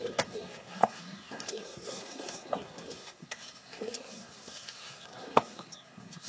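A wooden stick stirring maize-flour dough in a blackened pot over a wood fire, knocking sharply against the pot a few times at irregular intervals.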